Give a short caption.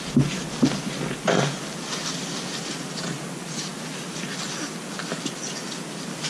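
Two French bulldog puppies play-wrestling on a puppy pad: soft scuffling and rustling.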